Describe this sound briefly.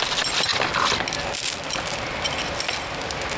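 Blacksmith-made iron chain and hook clinking and jangling while they are unpacked from a cardboard box, with brown packing paper rustling.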